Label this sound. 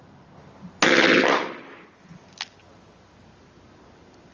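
revolver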